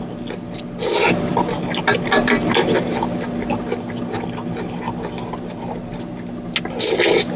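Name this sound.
noodle slurping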